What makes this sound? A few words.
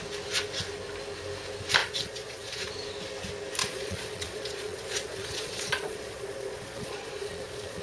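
hand tools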